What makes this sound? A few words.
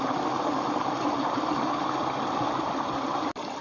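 stream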